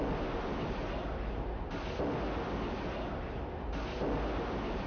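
Missile launch: the rocket motor firing at lift-off, a loud, steady rush of noise.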